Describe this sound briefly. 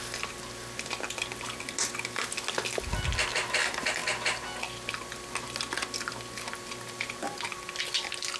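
Dachshund biting and chewing crumbly dry dog treats off the floor, with sharp, irregular crunches.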